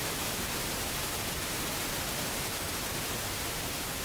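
Loud, steady static hiss like white noise, heaviest in the treble, that eases off gradually.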